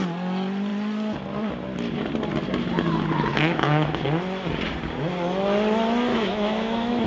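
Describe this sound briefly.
Ford Fiesta rally car's engine revving hard through a stage, its pitch climbing and dropping again and again as it shifts and lifts off, with a few sharp cracks along the way.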